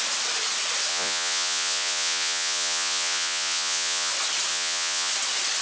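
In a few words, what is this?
waterfall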